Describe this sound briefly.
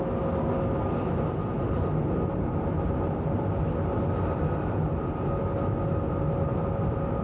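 Duewag B80D light-rail car running: a steady rumble of wheels on track under the whine of its traction drive.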